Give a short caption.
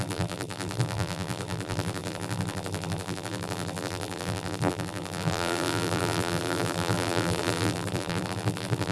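CNY computerized embroidery machine stitching a design, its needle clattering in a rapid rattle, sped up so the stitches run together.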